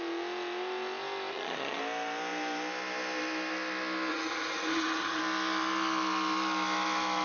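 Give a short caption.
Modified Chevrolet pulling truck's engine at full throttle, pulling a weight-transfer sled.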